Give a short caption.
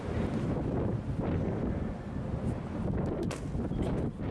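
Wind buffeting the microphone in uneven gusts, with occasional footsteps on steel diamond-plate stair treads.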